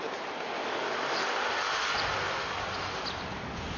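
Street traffic: a motor vehicle passing close by, its noise swelling to a peak about two seconds in and then fading, over a low engine hum.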